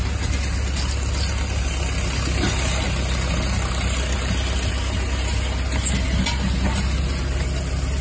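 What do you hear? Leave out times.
Large vehicle engine running steadily with a deep hum.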